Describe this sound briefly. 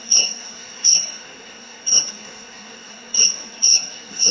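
Newly hatched Japanese quail chicks peeping.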